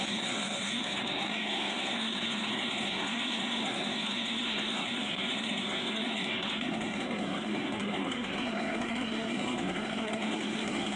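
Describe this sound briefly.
Poulan 5400 two-stroke chainsaw running loudly.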